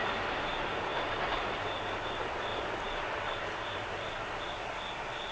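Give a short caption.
New York City subway train running, a steady rumble of wheels on rail that slowly fades away.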